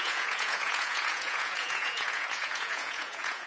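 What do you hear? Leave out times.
Audience applauding, with one pair of hands clapping close by.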